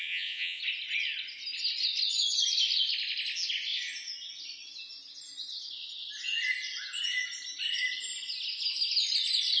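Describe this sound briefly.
Bird-like chirping.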